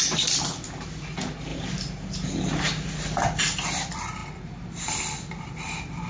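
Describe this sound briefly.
English bulldog puppy making dog sounds as it shifts about beside its owner, with a few short sharp knocks.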